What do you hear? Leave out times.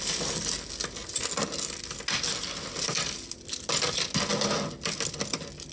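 Costume jewelry being handled in a pile: metal chains and plastic beads clinking and rustling, with scattered sharp clicks, as a plastic beaded necklace tangled with a chain is pulled free.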